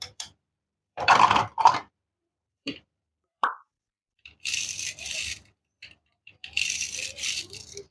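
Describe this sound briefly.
Plastic and wooden toy fruit pieces being cut with a wooden toy knife, pulled apart and handled on a wooden cutting board: a string of short clacks, knocks and rattles, with a few longer scraping stretches and silent gaps between them.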